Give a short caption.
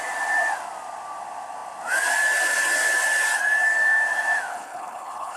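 Gabor GHD N700A 700-watt hair dryer running with a steady airflow rush and motor whine.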